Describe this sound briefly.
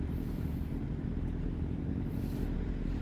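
Superbike engine running steadily at low speed while the rider is on the move.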